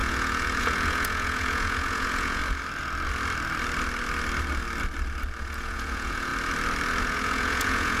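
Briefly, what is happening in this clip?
Single-cylinder four-stroke clone engine of a peewee dirt-track racing kart running hard, heard from on board the kart. Its pitch falls and rises a few times as it laps, over a choppy rumble of wind on the microphone.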